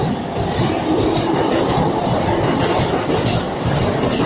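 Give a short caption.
Sotetsu 11000 series electric train pulling out of a station and gathering speed.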